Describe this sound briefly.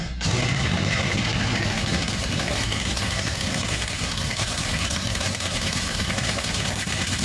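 Pneumatic impact wrench on a long extension, hammering as it torques the nut of a Hendrickson trailer suspension pivot bolt.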